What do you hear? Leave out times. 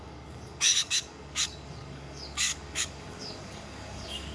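Sooty-headed bulbul (kutilang) giving short, sharp calls in quick clusters of two to five throughout, with a few brief whistled notes between them.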